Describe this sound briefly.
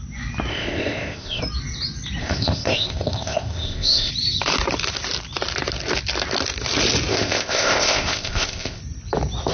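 Small birds chirping, a busy run of short high chirps.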